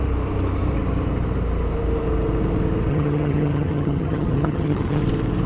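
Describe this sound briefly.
2008 Suzuki V-Strom 650's V-twin engine, fitted with a Delkevic aftermarket exhaust, running steadily as the bike rides along a gravel road, with wind and tyre noise.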